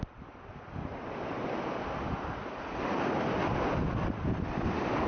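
Lake waves washing onto a pebble shore, with wind buffeting the microphone. The surf grows louder about three seconds in. There is a short click near the start.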